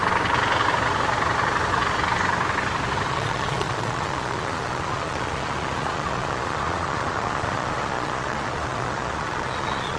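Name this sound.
diesel locomotive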